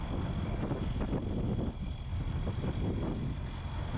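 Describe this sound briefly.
Caterpillar 988 wheel loader's diesel engine running steadily under load while it holds a CAT D9H dozer up off the ground, with a steady high whine over the rumble.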